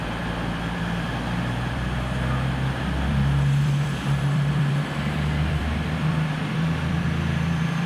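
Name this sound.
diesel train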